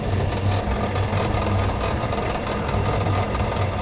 vianden, castle, blacksmith
A blacksmith working with traditional tools and an open fire, demonstrating traditional handcraft skills surrounded by Visitors.
Vianden, Schloss, Schmied
Ein Schmied arbeitet mit traditionellen Werkzeugen und einem offenen Feuer, er demonstriert traditionelle Handwerkskunst, umringt von Zuschauern.
Vianden, château, forgeron
Un forgeron travaillant avec des outils traditionnels sur un feu ouvert, présentant l’art traditionnel de son métier aux visiteurs qui l’entourent.
Project - Klangraum Our - topographic field recordings, sound objects and social ambiences
Vianden, Luxembourg, 9 August